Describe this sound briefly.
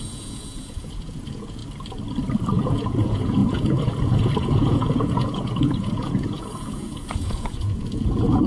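Scuba divers breathing through regulators underwater.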